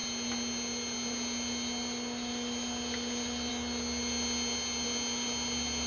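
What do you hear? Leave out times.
Hot-air blower of a homemade fluid-bed coffee roaster running steadily during a roast, a motor whine made of several steady tones.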